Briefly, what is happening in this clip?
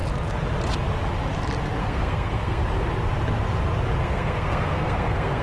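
Boeing 767-300 airliner rolling out on the runway just after touchdown.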